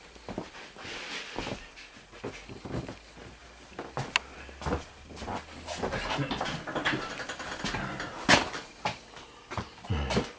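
Irregular knocks, clicks and rustles of a handheld phone being carried while someone walks through the house.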